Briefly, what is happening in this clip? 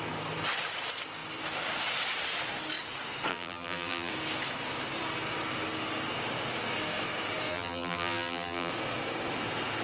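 A heavy demolition machine's engine running steadily, with clattering and knocks over it. The sound shifts abruptly a few times.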